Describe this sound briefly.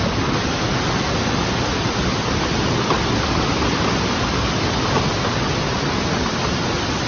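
Steady rush of water from an indoor waterfall, a dense even hiss.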